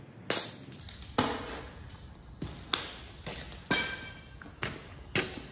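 A run of sharp metal clanks from tyre-fitting tools and a steel truck wheel rim, about seven knocks in six seconds, some ringing briefly.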